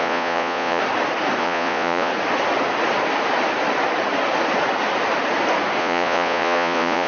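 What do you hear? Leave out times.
Steady rushing noise with no clear pitch, like hiss or air noise, with a few faint clicks.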